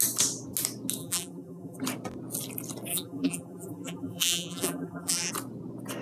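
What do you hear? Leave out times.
Clear Liquid Glass thinking putty being squeezed, stretched and pressed between fingers, giving irregular small sticky clicks and snaps, a few sharper than the rest; the putty doesn't really pop.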